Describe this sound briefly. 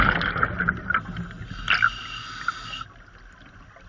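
Scuba diver breathing through a regulator underwater: a short hissing inhale.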